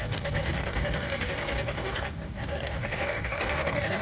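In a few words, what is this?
RC car motor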